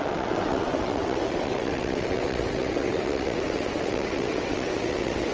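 Heavy storm surf breaking along the beach: a steady, even rush of noise with no letup.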